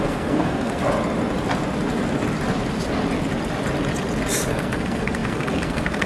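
Steady rumbling street noise of passing traffic, with a short hiss about four seconds in.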